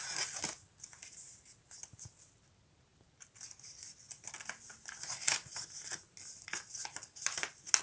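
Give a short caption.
A sheet of paper being folded by hand: quick, irregular rustles and scrapes as fingers press and run along the creases.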